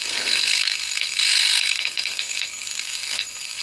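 Irregular sharp clicks of high-voltage flashovers to ground in a transformer under a 6 kV insulation test, with a hiss that swells and fades over the first two seconds. The flashovers are taken for defective insulation inside the transformer.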